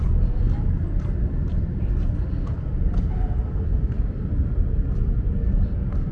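Walking ambience on a city waterfront: a steady low rumble with faint footsteps about twice a second and scattered distant voices of passers-by.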